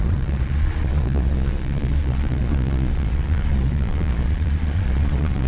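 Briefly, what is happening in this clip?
An off-road 4x4's engine running steadily as it drives along a snowy road. Heavy wind noise on the microphone runs over it.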